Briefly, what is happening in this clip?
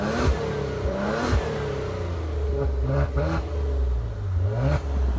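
Maserati Levante's twin-turbo V6 idling steadily.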